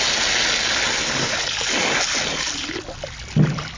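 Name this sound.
running water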